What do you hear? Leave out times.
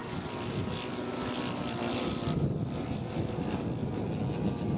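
Propeller engines of two large-scale radio-controlled WWII fighter models in flight, a steady drone whose pitch slides up and down as the aircraft pass and turn.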